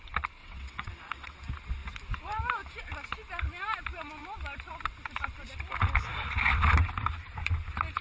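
A few short calls that rise and fall in pitch, then rubbing and knocking on the camera body with wind rumble, growing louder about five and a half seconds in.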